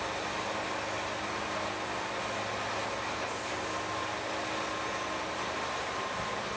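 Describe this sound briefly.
Wood-Mizer band sawmill running.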